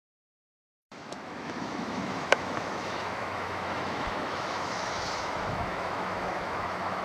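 Silence for about a second, then a steady rushing outdoor noise with no clear pitch, broken once by a sharp click about a second and a half after it begins.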